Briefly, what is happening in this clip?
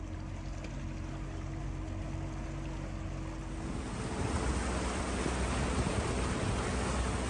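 A motorboat's engine running steadily.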